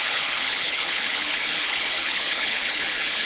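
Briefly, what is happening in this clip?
Band sawmill running steadily as it saws a mahogany log into boards, an even, unchanging whir of motor and blade.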